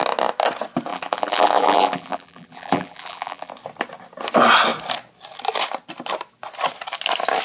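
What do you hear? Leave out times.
Cardboard-and-plastic toy blister pack being torn open by hand: the card backing ripping and the clear plastic blister crinkling, in irregular bursts with sharp crackles.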